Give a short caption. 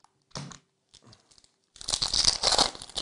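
Foil wrapper of a 2021-22 Recon basketball card pack torn open by hand.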